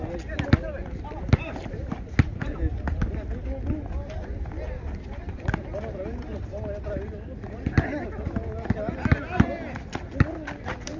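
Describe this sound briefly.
Outdoor pickup basketball game: a basketball bouncing on an asphalt court as repeated sharp knocks, under players' and onlookers' voices calling out.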